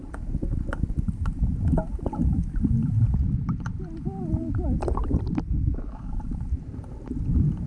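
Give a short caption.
Underwater sound picked up by a submerged action camera.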